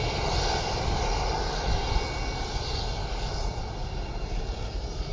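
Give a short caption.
Turbofan engines of two taxiing F-22 Raptors, a steady jet rush with high turbine whine tones, slowly fading.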